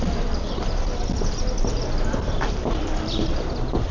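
Street ambience: a steady low rumble of traffic under irregular knocks of footsteps on the pavement, with a short high chirp about three seconds in.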